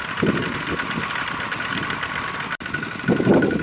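Single-cylinder diesel engine of a two-wheel walking tractor running with a steady clatter. The sound drops out for an instant about three seconds in, then comes back louder.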